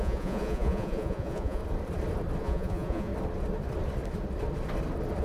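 Passenger train running: a steady low noise heard from inside the carriage.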